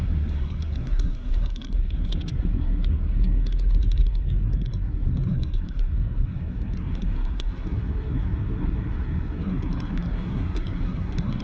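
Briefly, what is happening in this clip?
Steady engine and road rumble heard from inside a moving car's cabin.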